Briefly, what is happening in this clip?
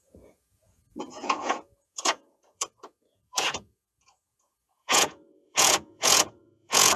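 Bolts being tightened with hand and cordless tools.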